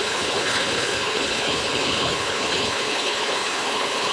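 Kenwood electric hand mixer running steadily at speed, its beaters whisking eggs to a froth in a stainless steel bowl.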